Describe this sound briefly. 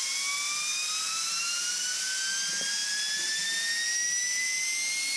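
Small ball bearing spun up by a blast of compressed air.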